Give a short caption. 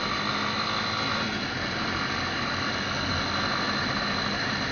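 Motorcycle engine running under way.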